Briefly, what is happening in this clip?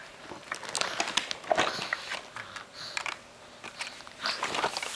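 Clear plastic bag of Mega Bloks crinkling and rustling in irregular bouts as a toddler's hand rummages inside it, with occasional clicks and a knock of plastic blocks.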